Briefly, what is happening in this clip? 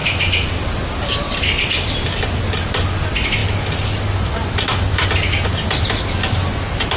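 Crickets trilling steadily and high-pitched.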